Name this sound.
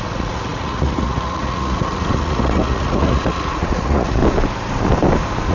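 motorcycle engine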